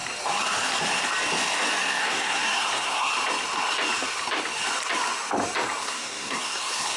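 Boatyard work noise: a steady hiss with a faint high whine, and scattered sharp wooden knocks.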